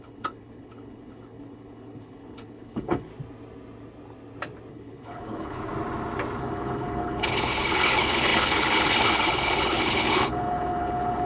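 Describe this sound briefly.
A few light clicks.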